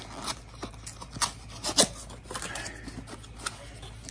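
Cardboard box being handled and opened: scraping and rubbing against the cardboard with scattered small clicks, and one sharper knock about one and a half seconds in.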